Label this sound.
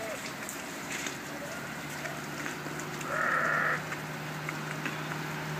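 livestock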